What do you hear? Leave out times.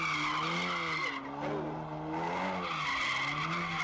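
A car spinning donuts with continuous tyre squeal.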